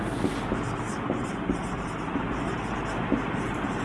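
Marker pen writing on a whiteboard: a run of short, faint strokes with a few light taps, over a steady background hiss.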